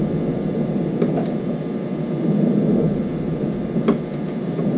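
A few light metal clicks from a torque wrench and socket as the nut on a Cessna alternator's drive gear is tightened toward 180, over a steady room hum; the sharpest click comes about four seconds in.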